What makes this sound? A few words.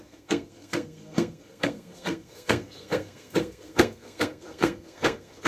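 scraping strokes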